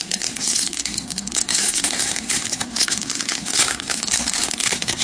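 Foil wrapper of a 2021 Score NFL trading card pack crinkling and tearing as it is opened by hand, a dense run of small crackles; the pack slides open easily.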